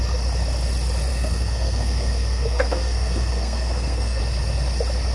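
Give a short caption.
Steady, unchanging drone.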